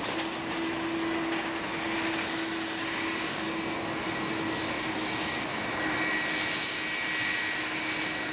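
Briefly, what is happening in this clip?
Boeing 757-200's Rolls-Royce RB211 turbofans running at taxi thrust as the airliner taxis past.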